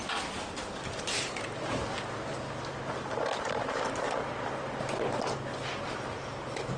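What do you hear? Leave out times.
Knife blade scraping and cutting dried shark fin on a wooden board: a run of small scrapes and taps with a few louder rasping scrapes.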